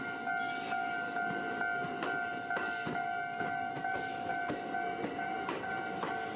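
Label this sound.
level crossing bell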